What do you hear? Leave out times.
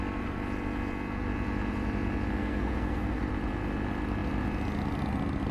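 Honda CRF250L single-cylinder dual-sport motorcycle engine running steadily in third gear at a constant cruising speed, its pitch holding level.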